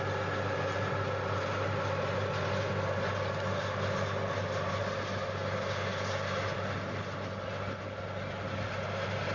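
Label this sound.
tractor engine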